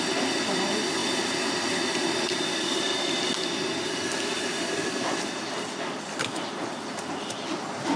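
Pot of broth with garlic and lemongrass at a rolling boil on a gas burner, a steady hiss of bubbling, with three sharp clinks of kitchen utensils.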